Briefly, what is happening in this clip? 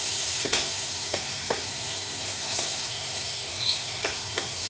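Eggs and mustard greens frying in oil in a wok, a steady sizzle with scattered taps and scrapes of a wooden spatula against the pan.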